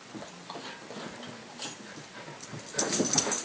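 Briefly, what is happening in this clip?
Two dogs play-fighting on a rug.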